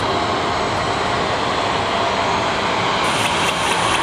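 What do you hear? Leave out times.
Boeing 737-800's CFM56-7B jet engines running at taxi power: a steady jet whine and rush that holds at an even level.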